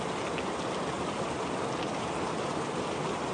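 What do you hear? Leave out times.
Steady rain falling and splashing on standing water, an even, unbroken hiss.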